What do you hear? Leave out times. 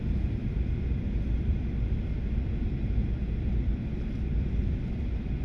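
Steady cabin noise inside an airliner in flight: engine and airflow noise, mostly low-pitched, with a faint steady hum over it.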